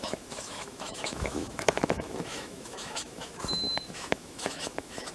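Felt-tip marker writing on paper: faint scratchy strokes and small ticks as letters are drawn, with a brief high squeak about three and a half seconds in.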